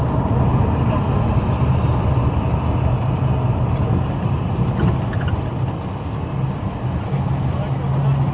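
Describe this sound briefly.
City traffic heard from inside a car: a steady low engine and road rumble, with horn toots from the surrounding traffic.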